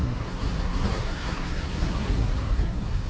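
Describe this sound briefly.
Wind buffeting the microphone over the rush of water along the hull of a sailboat under sail.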